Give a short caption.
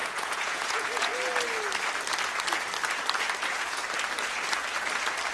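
Audience applauding steadily and warmly, with scattered voices calling out and whooping above the clapping.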